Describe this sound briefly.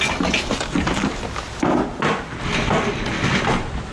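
Rustling and clatter of junk being handled and loaded.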